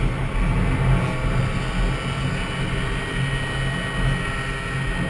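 Tuned Peugeot Fox 49cc two-stroke moped engine running at high revs under racing load, its pitch and level staying steady.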